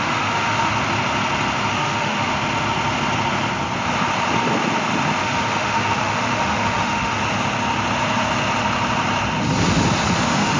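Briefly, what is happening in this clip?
Fire-department trucks and an ambulance idling, a steady heavy engine drone.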